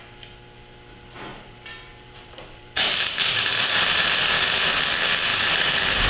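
A power tool cutting or grinding steel starts abruptly partway through and runs with a loud, even noise, throwing sparks off the steel beam. Before it starts there are only faint clinks of handling. A low rumble joins near the end.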